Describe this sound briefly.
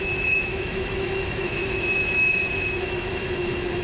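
Steel wheels of coal hopper cars squealing steadily against the rails as the train rolls through a tight curve, over a continuous rumble of wheels on track. The squeal is flange squeal from the sharp curve.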